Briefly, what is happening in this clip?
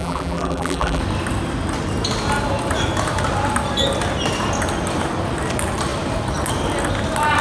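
Table tennis rally: the ball clicking off the rackets and bouncing on the table in quick, repeated strokes, with voices murmuring in the background.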